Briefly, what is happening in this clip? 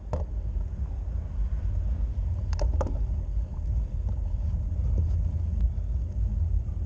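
Wind buffeting the microphone of a bike-mounted action camera on a road bike: a steady low rumble.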